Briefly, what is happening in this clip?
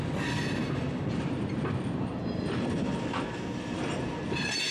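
A rail train's horn sounding at a grade crossing.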